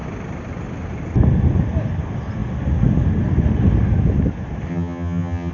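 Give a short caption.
Floodwater rushing in a street, a steady noisy wash.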